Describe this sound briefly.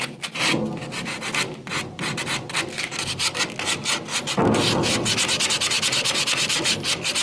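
Sandpaper on a hand sanding block rubbing back and forth along a wooden electric guitar neck during finish sanding.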